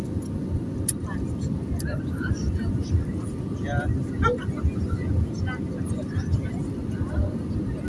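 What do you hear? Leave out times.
Steady low engine and airflow noise inside an airliner cabin on final approach. Scattered short voices and high-pitched vocal sounds come through over it.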